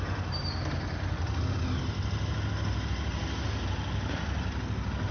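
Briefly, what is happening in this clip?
Motorcycle riding noise heard from inside a full-face helmet: a steady low rumble of engine and wind.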